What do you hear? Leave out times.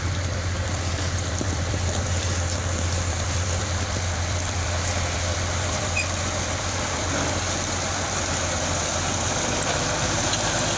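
Motor grader's diesel engine running steadily under load as the grader spreads and levels gravel with its blade: a continuous low drone with noise over it.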